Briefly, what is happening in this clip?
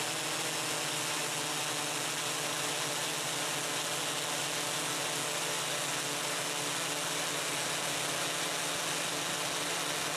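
Onboard sound of a MikroKopter Koax-Quadro X8 multicopter's eight electric motors and propellers, a steady hum of several tones over a rushing noise, the pitches shifting slightly as the copter holds and moves.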